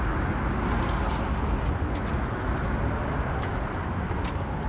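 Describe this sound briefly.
Steady outdoor noise with a heavy low rumble and a few faint ticks.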